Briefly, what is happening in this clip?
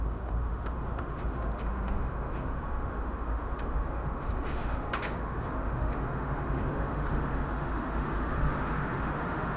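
Steady road-traffic rumble.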